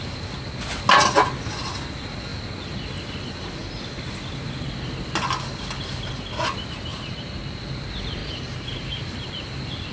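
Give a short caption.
Mason's trowel working cement mortar on a brick wall: scattered sharp clinks and knocks of the steel blade on brick and mortar.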